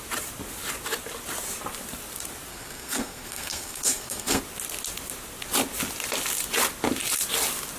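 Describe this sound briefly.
Thick pink cloud cream slime being pressed, folded and stretched by hand, giving irregular crackling and popping clicks as trapped air bursts. The clicks come in clusters.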